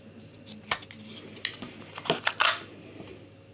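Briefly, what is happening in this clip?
Sharp plastic clicks and taps as a CMF Buds Pro 2 earbud charging case is handled.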